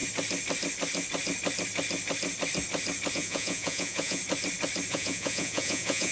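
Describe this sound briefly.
Brass overhead-crank model steam engine running on compressed air: a fast, steady beat of exhaust puffs with a hiss of air over it.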